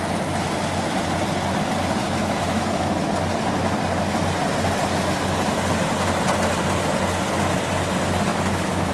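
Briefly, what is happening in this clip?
Daedong crawler rice combine harvester running steadily in the paddy: its diesel engine and harvesting machinery make a constant drone with an even low pulse.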